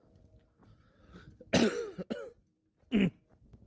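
A man coughs twice: a longer, rough cough a little under two seconds in, then a short one about three seconds in.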